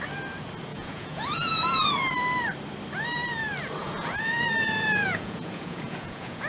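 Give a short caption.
Very young kitten, about 18 days old, mewing: a series of about six high, arching mews.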